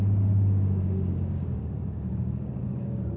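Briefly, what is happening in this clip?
Cabin running sound of an Isuzu Erga QKG-LV234L3 city bus under way, its four-cylinder diesel engine droning steadily.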